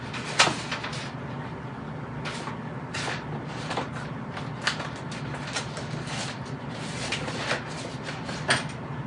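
Sheets of paper and a folder being handled and sorted through on a workbench: scattered rustles and light knocks, the sharpest about half a second in and another near the end.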